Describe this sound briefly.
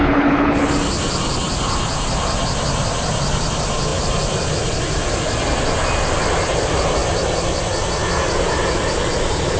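Boeing 787 jet engines at takeoff power, a steady rumbling roar with a constant low hum as the airliner climbs away.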